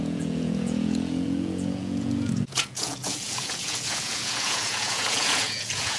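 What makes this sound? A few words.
pouring water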